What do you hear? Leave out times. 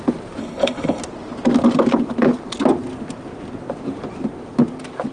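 Irregular clattering, clicking and knocking of objects being handled and rummaged through.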